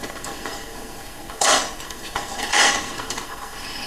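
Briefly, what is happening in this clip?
Hard plastic clicks and knocks from a toy ambulance being handled and its rear doors opened.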